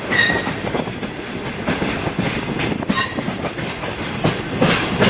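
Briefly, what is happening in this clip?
Wheels of a 25B passenger coach clattering over rail joints and yard switches at moderate speed, heard from aboard the coach: a continuous run of irregular knocks.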